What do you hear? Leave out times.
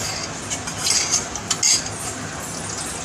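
Metal spoon stirring a thin cornflour-and-water batter in a stainless steel bowl, clinking rapidly against the bowl's side.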